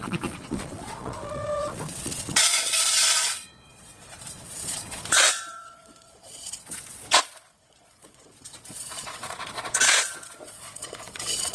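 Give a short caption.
Goats bleating several times.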